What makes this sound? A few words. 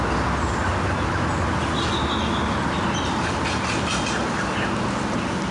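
bird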